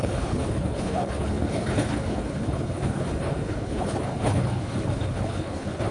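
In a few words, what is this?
frying food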